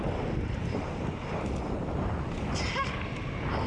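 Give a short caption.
Wind buffeting the microphone and mountain bike tyres rolling over a loose gravel trail at speed.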